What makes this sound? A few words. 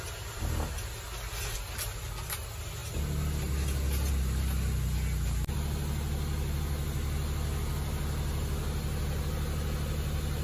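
truck engine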